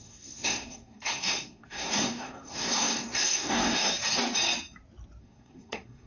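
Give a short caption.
Eating crunchy breaded fried chicken up close.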